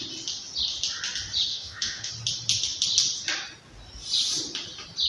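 Chalk writing on a blackboard: a run of short scratchy strokes as letters are written, with a brief pause a little under four seconds in.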